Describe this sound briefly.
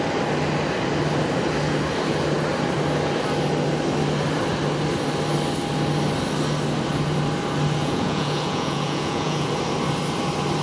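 Jet engines of an Airbus A321, CFM56 turbofans, on final approach and landing: a loud, steady rushing noise.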